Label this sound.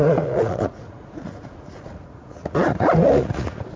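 zipper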